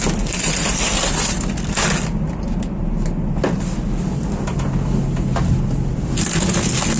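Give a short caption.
Crinkling and rustling of a small wrapper handled and opened by hand, with sharp crackles, in two spells.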